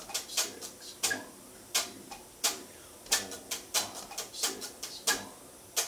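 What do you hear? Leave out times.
Electric guitar strummed in short, clicky, percussive strokes, playing a polyrhythm of six on four with nine-on-two triplet subdivisions. The strokes come in quick uneven clusters, with faint pitched notes under the clicks.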